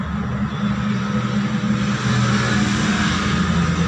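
Steady low mechanical hum of room background noise, a few low tones held level throughout.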